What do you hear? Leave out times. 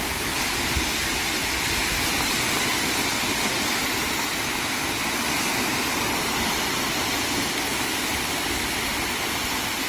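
Small waves washing onto a sandy shore, a steady rushing.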